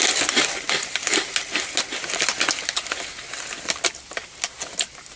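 Lotte shrimp/squid crackers being chewed with the mouth closed: a run of irregular crisp crunches and crackles, thinning out toward the end.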